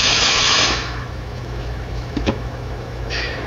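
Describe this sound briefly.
Electric arc welding on steel: a few short bursts of arc hiss and crackle as tack welds are laid.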